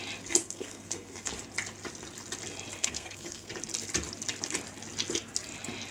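Hands mixing flour and water into a stiff dough in a plastic bowl: faint, irregular soft rustling and squishing with scattered light taps.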